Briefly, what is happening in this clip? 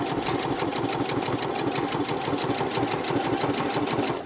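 Domestic electric sewing machine sewing a straight stitch through felt and fabric.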